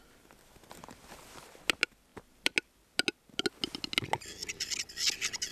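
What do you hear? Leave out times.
Footsteps crunching in snow in irregular stretches, with scattered sharp clicks.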